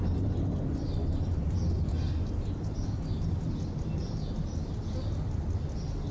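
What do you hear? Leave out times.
Mixed park-and-office ambience: small birds chirping in short, evenly repeated notes over a steady low rumble.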